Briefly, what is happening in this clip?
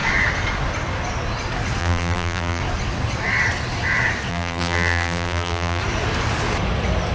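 Crows cawing, a handful of short caws, several in pairs, over a steady low background rumble.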